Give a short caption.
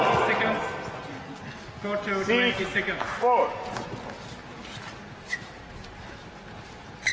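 Badminton rally.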